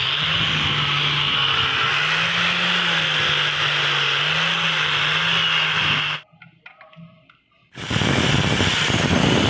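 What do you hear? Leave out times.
Angle grinder with a red abrasive/polishing disc running against a steel pliers jaw clamped in a vise: a steady grinding hiss over a low, wavering motor hum.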